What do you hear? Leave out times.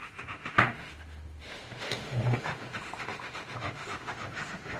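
American bully dogs panting and gnawing on chew bones, with many small clicks of teeth on bone.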